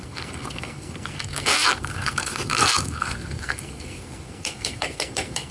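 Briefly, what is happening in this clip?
Small plastic slime tubs being handled and opened by hand: a run of quick clicks and several short rasping, tearing-like sounds as lids are pulled and twisted off.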